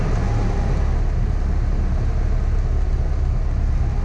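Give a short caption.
Cabin noise of a light single-engine high-wing airplane: the piston engine and propeller drone steadily under a broad wind hiss, heard from inside the cockpit during the descent to land.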